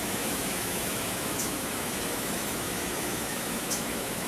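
Steady, even rushing din of a ceramic tile glazing line's conveyors and machinery running, with two short high clicks, about one and a half seconds in and again near the end.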